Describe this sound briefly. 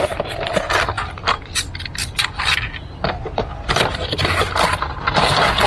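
A cardboard box of forged steel wheel nuts being handled and cut open, with scraping and rustling of the packaging and many sharp clicks and light clinks throughout.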